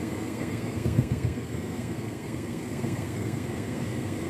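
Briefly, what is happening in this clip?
Hotpoint Ultima S-line tumble dryer running its turbo dry cycle, the drum turning and tumbling a load of clothes with a steady low whirring rumble and a faint high whine.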